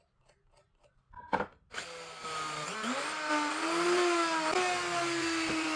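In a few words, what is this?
router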